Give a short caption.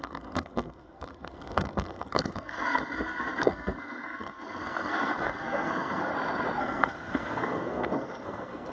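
Bicycle ride heard through an action camera: a steady rumble with many sharp clicks and knocks over the concrete path, and wind on the microphone.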